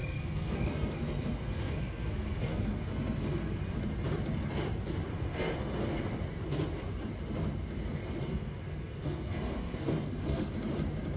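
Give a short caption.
Hankyu electric commuter train running along the line, heard from inside the front car: a steady low rumble of wheels on rail.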